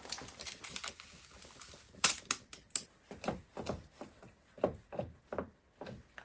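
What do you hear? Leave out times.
Clinks and knocks of an aluminium cooking pot and spirit-stove parts being handled and set down.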